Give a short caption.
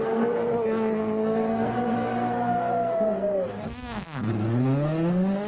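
Rally car's turbocharged four-cylinder engine at high revs, held fairly steady.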